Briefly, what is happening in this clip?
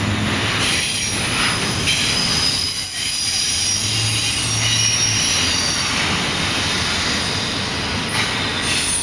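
Double-stack intermodal freight train rolling past steadily, a continuous rumble of cars on the rails with high-pitched wheel squeal that comes and goes.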